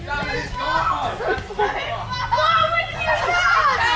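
Young players' voices calling out and chattering over one another, several at once.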